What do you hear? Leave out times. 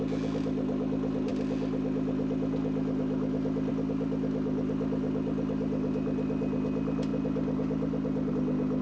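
Nissan GT-R R35's twin-turbo 3.8-litre V6 idling steadily through its aftermarket quad-pipe exhaust, the engine still cold with the exhaust steaming.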